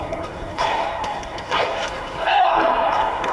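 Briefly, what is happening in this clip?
Badminton doubles rally: racket strikes on the shuttlecock as sharp, irregular clicks, with bursts of voices in an echoing hall.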